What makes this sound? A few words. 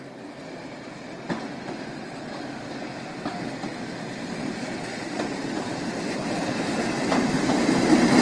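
train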